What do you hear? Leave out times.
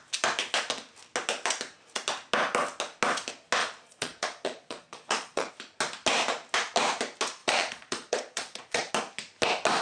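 Metal taps on tap shoes striking a tiled floor in a fast, continuous run of sharp clicks as a tap routine is danced.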